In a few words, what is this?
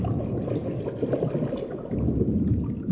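water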